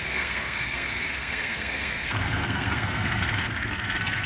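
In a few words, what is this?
train horn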